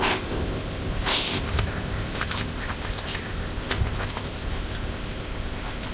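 A dog biting and chewing at an object, a run of small irregular clicks and scuffs with a brief louder rustle about one and a half seconds in.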